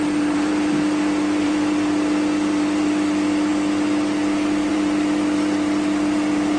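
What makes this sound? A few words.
aquarium equipment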